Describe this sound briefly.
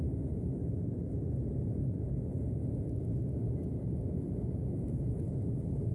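Jet airliner heard from inside the cabin on its takeoff run: the engines at takeoff power and the runway roll make a loud, steady rumble.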